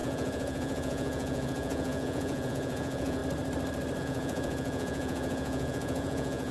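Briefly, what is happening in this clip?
Electric sewing machine running at a steady speed, stitching through water-soluble film: an even motor hum with a thin high whine, run from the machine's start/stop button rather than a foot pedal.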